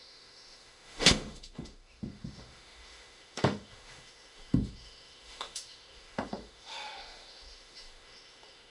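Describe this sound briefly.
Golf shot in an indoor simulator.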